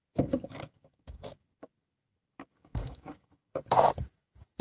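Several short, irregular scrapes and rustles of clothing and the camera against dry wooden boards, coming in bursts about a second apart. The loudest is about four seconds in.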